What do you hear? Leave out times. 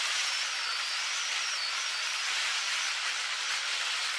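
Steady rushing hiss of wind over the camera's microphones on a moving motorcycle. The engine is barely heard beneath it.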